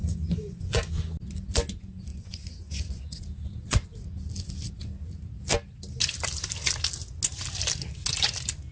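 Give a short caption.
Hands working wet clay.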